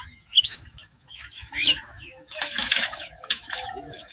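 Hands splashing and squelching in shallow muddy water while groping for fish, in short irregular bursts, with a couple of brief high chirps, the loudest near the start.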